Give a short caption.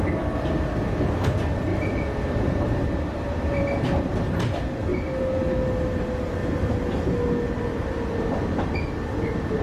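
Cabin running noise of a JR 115-series electric train in motion: a steady rumble of wheels on rail with scattered rail-joint clicks.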